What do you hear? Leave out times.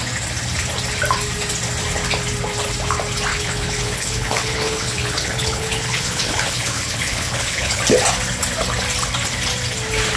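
Koi pond water trickling, broken by many small sharp splashes as koi feed on floating pellets at the surface.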